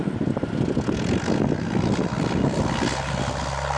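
Cessna 172R Skyhawk's four-cylinder piston engine and propeller running as it rolls along the runway on a touch-and-go, under gusty wind noise on the microphone. About three seconds in, a steady low propeller drone comes clear.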